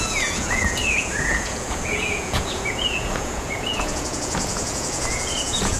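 Outdoor nature ambience: insects trilling in a steady high drone, with short bird chirps scattered throughout and a few faint clicks.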